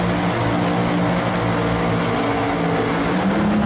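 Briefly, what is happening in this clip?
Alcohol funny car engine running loud.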